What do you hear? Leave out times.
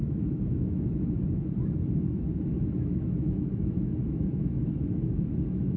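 Steady cabin roar of a Boeing 737 climbing after takeoff: engine and airflow noise heard from inside the passenger cabin, a dull low rumble that holds even throughout.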